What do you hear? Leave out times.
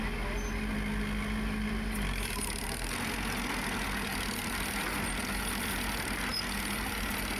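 Small crawler bulldozer's diesel engine running steadily while it pushes dirt, with a few short sharp clanks.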